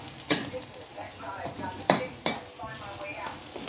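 Garlic and onion sizzling in oil in a wok while a spatula stirs them, with the spatula knocking and scraping against the pan three times.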